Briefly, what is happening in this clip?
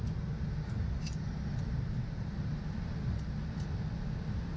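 Cockpit noise of an Airbus A320 taxiing after landing: a steady low rumble from the aircraft rolling along the taxiway.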